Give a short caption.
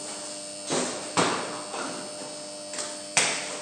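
Repeated knocks and clatter from a metal electrical control panel enclosure being handled: its hinged lid unfastened and swung open and the wiring and contactors inside handled. A faint steady hum runs underneath through much of it.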